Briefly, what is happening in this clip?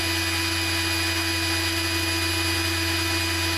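Cordless drill running steadily at constant speed, spinning a threaded steel rod in a makeshift hand lathe while a lubricated drill bit held in pliers bores a centre hole in the rod's end.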